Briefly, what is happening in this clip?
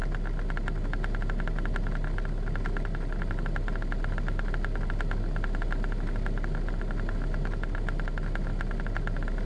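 Truck's diesel engine idling steadily, heard from inside the cab as a loud, even low hum.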